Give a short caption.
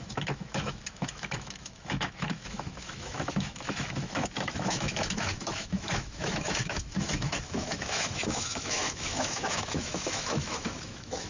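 Interior plastic pillar trim of a car being pried and pulled off by gloved hands, exposing the pillar for airbag checks: a continuous run of irregular snaps, creaks and rustles.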